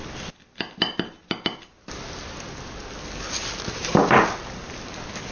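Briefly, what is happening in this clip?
Gloved hands rustling softly against a sugar-dusted sponge-biscuit cake.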